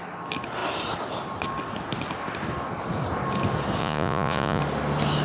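Outdoor street traffic noise with scattered light clicks, and a steady low hum that comes in about three and a half seconds in and grows louder toward the end.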